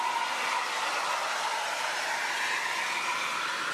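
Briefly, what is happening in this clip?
Mercedes-Benz-chassis Jetbus coach driving past close by.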